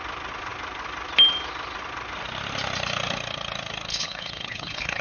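Tractor engine idling, getting a little louder around three seconds in, with one sharp metallic clink about one and a half seconds in and a reversing beep near the end.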